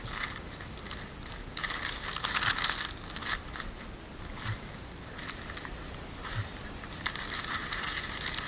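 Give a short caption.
Newspaper rubbed, scrunched and crumpled against a muskrat pelt on a stretcher to flesh it, heard as faint, irregular bouts of rustling and crinkling with a few sharper crackles.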